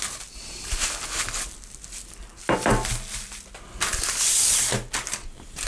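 Plastic packaging and bubble wrap being handled on a tabletop: crinkling and rustling with light knocks, and one sharp knock about two and a half seconds in. The rustling is loudest about four seconds in.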